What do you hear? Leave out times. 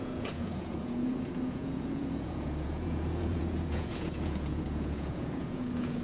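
Cabin sound of a moving Alexander Dennis MMC bus: a steady low drivetrain drone with a whining tone that wavers in pitch, and light rattles and clicks from the bodywork.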